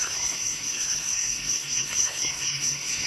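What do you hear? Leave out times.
Night chorus of insects and frogs.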